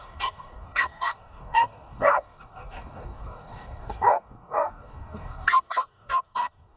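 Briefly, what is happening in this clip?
Border Terrier barking over and over in short, sharp barks that come in quick runs of two to four, with brief gaps between the runs.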